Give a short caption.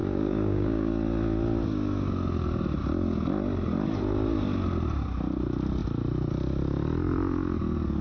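Enduro dirt bike engine ridden hard, its revs rising and falling over and over without a break, with clattering from the bike.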